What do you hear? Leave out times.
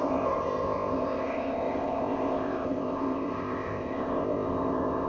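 Sport motorcycle engines revving hard at a drag strip, pitch rising and falling again and again as they launch and accelerate.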